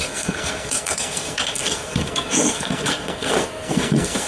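Irregular small clicks and knocks of metal parts being handled: a circular connector and its metal cap against the aluminium chassis of the tape drive, about eight separate taps over a few seconds.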